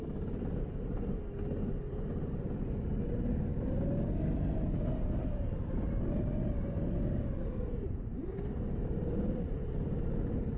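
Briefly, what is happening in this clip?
Go-kart engine heard from the driver's seat, its pitch climbing under throttle and falling away as the driver lifts for corners, with three sharp drops in revs.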